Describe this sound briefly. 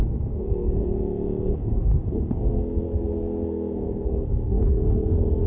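KTM Super Duke V-twin engine heard onboard as the bike pulls through the gears, its pitch climbing in steps.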